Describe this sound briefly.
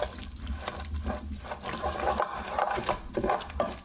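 Wooden pestle stirring and scraping wet, coarse peanut paste mixed with soy sauce around a glazed clay bowl, in irregular squelchy strokes.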